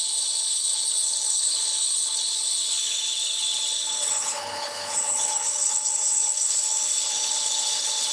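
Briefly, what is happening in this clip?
CNC lathe parting off a stainless steel part with a parting tool under flood coolant.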